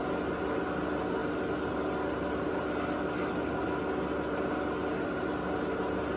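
Tree Journeyman 310 CNC vertical mill running under power: a steady mechanical hum with several steady tones from its spindle motor.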